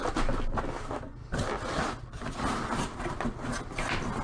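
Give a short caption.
Clear plastic bag crinkling and rustling as it is handled and packed into a cardboard box, with a few light taps and clicks as the box is closed.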